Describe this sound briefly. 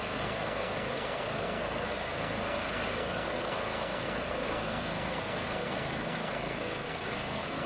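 Airbus H135 helicopter's twin Pratt & Whitney PW206B3 turboshaft engines and main rotor running on the ground.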